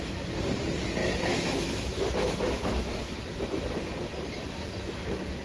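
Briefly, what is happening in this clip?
A long freight train of tank cars rolling past close by: a steady heavy rumble of wheels on rail with a clickety-clack of wheels over rail joints.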